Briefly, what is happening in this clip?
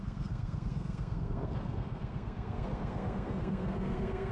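Honda H'ness CB350's single-cylinder engine running steadily while riding, a continuous low pulsing drone.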